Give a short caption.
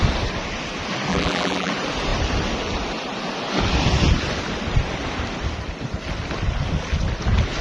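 Surf washing in over a shallow sandy beach, rising and falling in surges, with wind buffeting the microphone.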